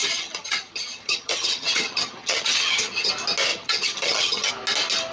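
Spoons and forks clinking and scraping against plates during a meal, in quick, irregular clicks.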